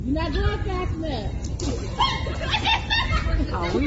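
Children's voices calling out and shouting from a distance, with no clear words, over a low rumble.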